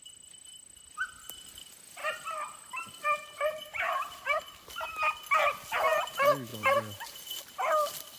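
Rabbit-hunting beagles baying on the chase: short, repeated bays and yelps, several a second and overlapping from more than one hound, starting about two seconds in.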